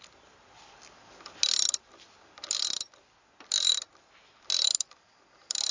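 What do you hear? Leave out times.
Ratchet wrench with a 10 mm socket tightening a Jubilee worm-drive hose clip on a turbo intake hose.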